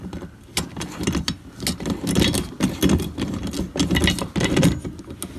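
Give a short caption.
Metal tools and cart hardware being worked with a socket ratchet: irregular sharp clicks, clinks and knocks.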